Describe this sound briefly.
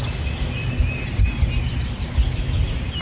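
Birds chirping over a low wind rumble on the microphone.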